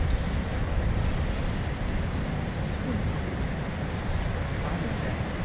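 Outdoor ambience at a training pitch: a steady low rumble like wind on the microphone, with faint, indistinct voices and a few soft high clicks.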